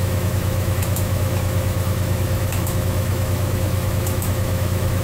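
A computer mouse clicking a few times, spaced a second or so apart, over a steady low electrical hum.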